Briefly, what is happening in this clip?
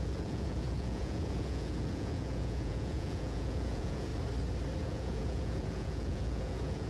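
Engine of a river passenger boat running steadily under way, heard on board.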